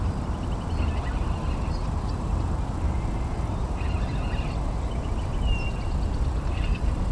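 Wind rumbling on the microphone over open water, with faint bird chirps and trills and one short whistled note about two-thirds of the way through.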